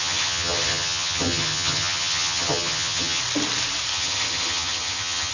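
Chopped mixed vegetables (cauliflower, peas, carrot, potato and capsicum) sizzling in oil in a non-stick kadai, with a steady hiss, while a wooden spatula stirs them with repeated soft scrapes.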